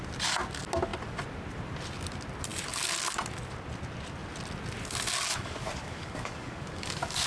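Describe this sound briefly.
Kitchen knife cutting through crisp cabbage leaves and green stalks on a plastic cutting board.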